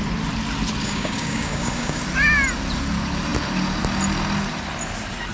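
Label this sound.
cat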